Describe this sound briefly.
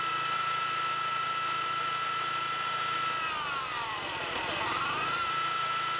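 Small four-stroke engine running steadily with Seafoam being fed into its carburetor intake.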